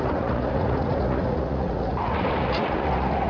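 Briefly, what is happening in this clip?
Thunderstorm with strong wind: wind howling in two long gusts that sink slowly in pitch over a steady deep thunder rumble, with four sharp cracks spread through it.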